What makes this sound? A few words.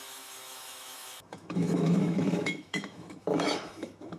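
angle grinder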